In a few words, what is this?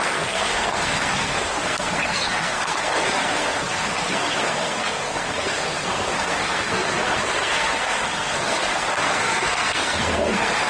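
river water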